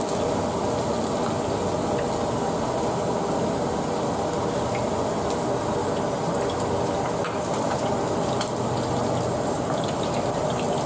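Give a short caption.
Chicken feet deep-frying in a wok of hot oil: a steady bubbling sizzle, with a few faint clicks.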